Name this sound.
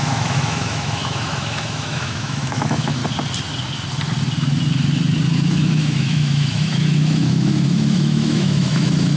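motor vehicle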